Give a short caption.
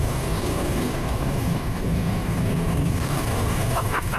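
Go-kart engines running with a steady low buzz as the karts drive round the track.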